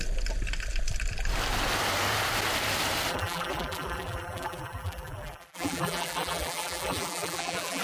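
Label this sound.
water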